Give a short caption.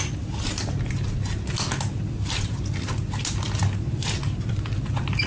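Slime mixed with crushed lipstick and glitter eyeshadow being kneaded, folded and stretched by hand: a continuous run of irregular sticky pops, crackles and squishes as it is pressed and pulled apart.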